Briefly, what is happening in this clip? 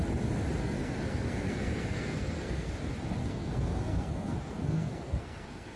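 Small waves breaking and washing up a sandy beach in repeated surges, with wind buffeting the microphone.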